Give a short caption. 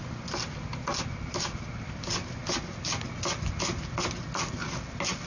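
A cleaver chopping spring onions on a wooden cutting board.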